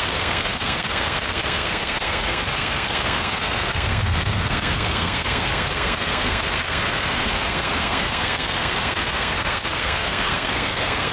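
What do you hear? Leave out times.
Steady rain falling on surfaces.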